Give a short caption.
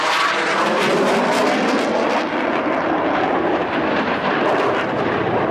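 U.S. Navy Blue Angels F/A-18 Hornet jets roaring past in a low fly-by, the pitch of their jet engines sweeping down and up as they pass.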